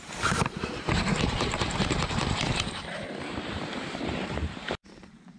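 A fishing landing net being lifted out of the water beside a boat: water splashing and dripping, with a quick run of sharp knocks for about two seconds, then quieter, and the sound cuts off abruptly near the end.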